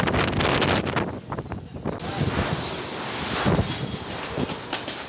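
Wind buffeting a phone's microphone outdoors in gusts. The loud rush of noise surges and eases, and the sound changes abruptly about two seconds in.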